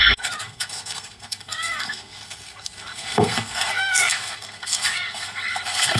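A loud voice cut off abruptly under half a second in, then a kitten mewing: several short, thin, high-pitched mews rising and falling in pitch, with one sharp thump about halfway through.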